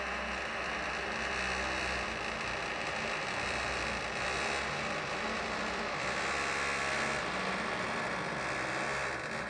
doors screeching, hotel opera, Linz
doors screech free-jazz